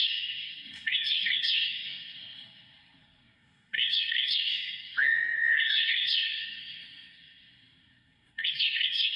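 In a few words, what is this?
prinia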